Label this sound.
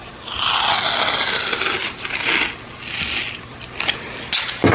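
masking tape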